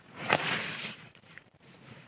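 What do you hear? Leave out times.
Handling noise of a backpack being opened and a jacket pulled out and shaken open.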